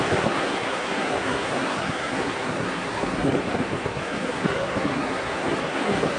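Wind-driven surf breaking and washing up a pebble beach in continuous churning waves, with strong wind in the background.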